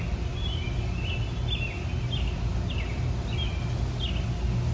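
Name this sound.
bird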